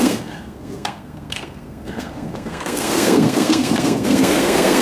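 A few faint knocks and scrapes as a large cardboard box is brought through a door, then a steady hiss that grows louder about halfway through.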